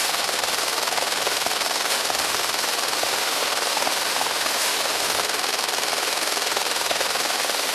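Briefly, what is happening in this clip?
Small engine driving a rebar bending machine, running steadily with a fast, even beat.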